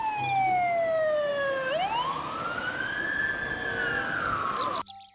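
Fire engine siren wailing over road and engine noise. Its pitch falls slowly, sweeps back up about one and a half seconds in, then falls again, and it cuts off suddenly near the end.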